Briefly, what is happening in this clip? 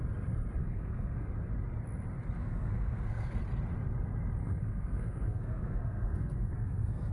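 Steady low rumble of a car driving along a road, engine and tyre noise heard from inside the moving car.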